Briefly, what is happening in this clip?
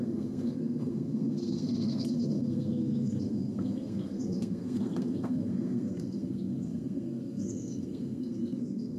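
Small birds chirping with short, scattered calls over a steady low outdoor rumble, with a thin, steady high-pitched tone running underneath.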